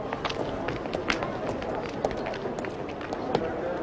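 Footsteps of several people on a hard terminal floor: irregular, overlapping short clicks, several a second.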